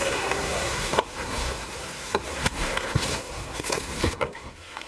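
Footsteps and rustling of a person walking through forest undergrowth, with several sharp snaps scattered through.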